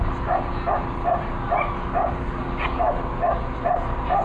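A dog barking over and over in a steady rhythm, about two barks a second.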